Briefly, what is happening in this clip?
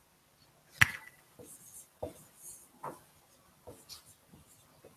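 Dry-erase marker writing on a whiteboard: scattered light taps and short scratchy strokes.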